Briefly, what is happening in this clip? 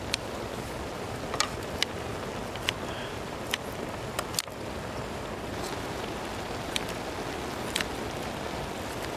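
Seafood broth simmering in a wide steel tray, a steady bubbling hiss, with irregular sharp clicks of kitchen scissors snipping a whole octopus and metal tongs knocking against the tray.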